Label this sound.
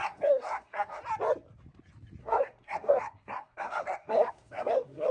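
dog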